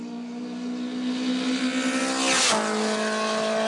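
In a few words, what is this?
car engine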